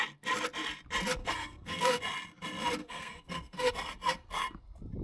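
A small hand file worked back and forth against the metal top-box mounting plate and bracket, quick rasping strokes about three a second with a faint metallic ring, touching up the freshly drilled mounting holes. The strokes stop about a second before the end, leaving a low rumble.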